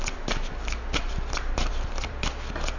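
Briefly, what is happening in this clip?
A deck of tarot cards shuffled by hand.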